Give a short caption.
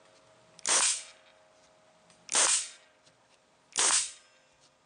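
Staple gun firing quarter-inch staples into a brittle vinyl dash pad.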